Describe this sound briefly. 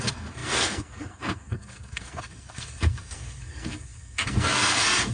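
Plywood pieces being lifted out and set back down by hand.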